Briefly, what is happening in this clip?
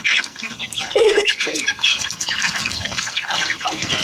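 Flock of improved village chickens clucking.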